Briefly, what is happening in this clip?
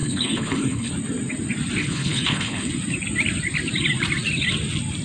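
Outdoor pond-side ambience: birds give many short, falling chirps, over a steady high insect drone and a steady low rumble.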